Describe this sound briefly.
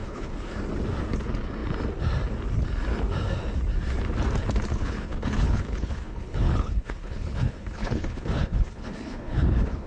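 Mountain bike riding fast down a dirt flow trail: a steady rush of wind and tyre noise, with scattered knocks and rattles as the bike goes over bumps.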